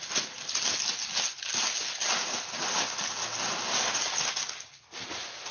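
Plastic wrapping and paper stuffing crinkling and rustling as a new handbag is handled and unwrapped, with a brief lull about four and a half seconds in.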